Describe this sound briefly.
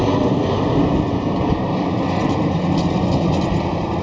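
Twin-turboprop airliner climbing out overhead just after takeoff.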